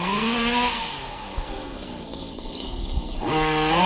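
Zenoah G320 32cc two-stroke engine of a KM Baja 2-speed RC car, exhausting through a silenced side pipe, revving up and easing back off, then revving up again near the end.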